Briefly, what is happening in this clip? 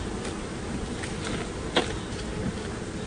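Honey bees buzzing steadily in a crowd over an open hive.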